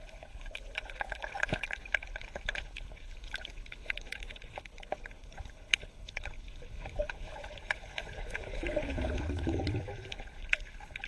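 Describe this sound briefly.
Underwater sound picked up by a diving GoPro.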